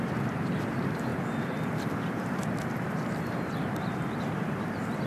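Alaskan malamute chewing a rabbit carcass: irregular wet crunches and clicks of teeth on bone and meat, over a steady low background rumble.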